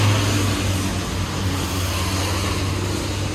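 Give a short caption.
A motor vehicle passing on the wet street.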